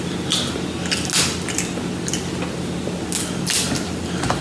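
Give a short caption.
Crab leg shells cracked and pulled apart by hand: scattered sharp cracks and clicks at irregular moments, with quiet chewing.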